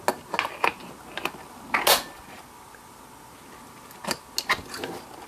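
Small clicks from an aluminium Ulanzi Claw quick-release camera clip being handled, with one sharp snap of its spring-loaded release about two seconds in, and a few more light clicks near the end.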